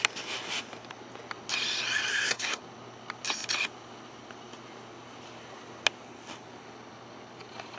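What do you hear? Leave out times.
Camcorder autofocus motor whirring in two short bursts as the lens hunts for focus.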